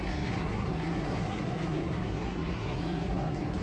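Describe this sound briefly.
Rental go-kart driving at speed, heard from onboard: a steady motor drone that holds a fairly even pitch, over rumble from the kart.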